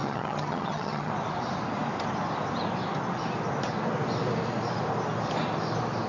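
A small knife blade nicking a thin woody bonsai branch, giving four sharp clicks about a second and a half apart. Birds chirp faintly in the background.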